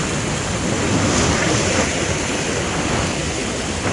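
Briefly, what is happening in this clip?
Surf washing and breaking against jetty rocks, with wind buffeting the microphone.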